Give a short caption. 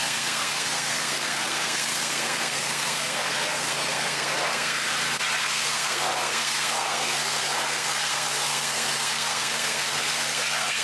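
Pressure washer spraying water onto a car's front frame: a steady hiss of spray over the washer's steady motor hum.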